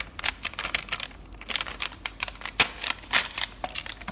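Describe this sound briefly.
Clear plastic packaging around a pack of felt-tip markers crinkling and crackling as hands handle and turn it.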